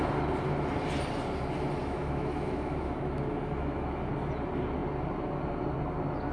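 A steady low rumble with a faint hum and no distinct events.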